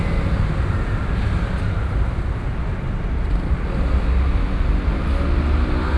walking on the Road, Environmental sounds, Motorcycle sound, Traffic Sound, Binaural recordings, Zoom H4n+ Soundman OKM II
Taipei City, Taiwan, 6 February, ~18:00